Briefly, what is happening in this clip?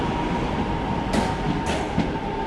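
RATP MF88 metro train pulling out and running off into the tunnel.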